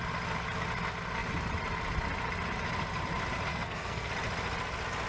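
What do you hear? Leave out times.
1964 Deutz D15 tractor's single-cylinder air-cooled diesel engine running steadily under load while pulling a plough.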